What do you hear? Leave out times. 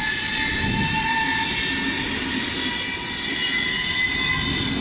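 Pendolino ED250 electric multiple unit pulling away and rolling past close by.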